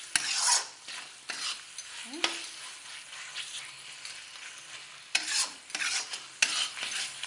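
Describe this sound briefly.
Metal spatula scraping and stirring a thick tomato-onion masala in an iron kadhai, in quick irregular scrapes and knocks over a light sizzle.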